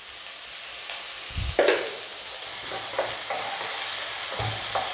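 Sliced shallots, tomato and green chillies sizzling in hot coconut oil in a nonstick pan, a steady hiss broken by a few scrapes of a spoon or spatula stirring through them, the loudest about two seconds in.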